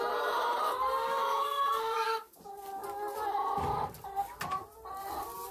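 Domestic hens calling in the coop: long, wavering calls that break off briefly about two seconds in and then go on, with a soft knock around three and a half seconds in.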